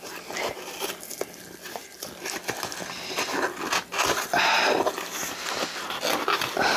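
A heavily taped cardboard box being pulled and torn open: tape and cardboard crackling and tearing in short rustling spells, with one sharp crack about three and a half seconds in.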